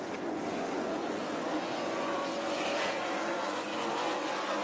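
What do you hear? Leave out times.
Several winged sprint cars racing on a dirt oval, their engines running hard, with pitches that rise and fall as the cars accelerate and lift through the turns.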